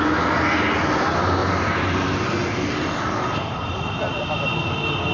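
Busy roadside traffic noise, a dense steady rumble of engines with voices mixed in, and a high held tone over the last couple of seconds.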